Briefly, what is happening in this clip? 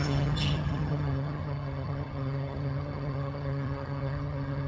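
Toledo hydraulic elevator car travelling: a steady low hum with a few light clicks.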